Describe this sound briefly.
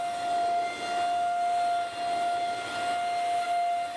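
Alfawise SV-829 700 W handheld vacuum cleaner running as its floor brush is pushed over carpet: a steady, loud high-pitched motor whine.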